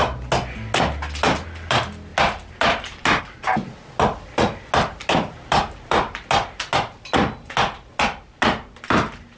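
Carving axe chopping into a wooden cup (kuksa) blank clamped in a vise: a steady run of sharp chops, about two or three a second, stopping just before the end.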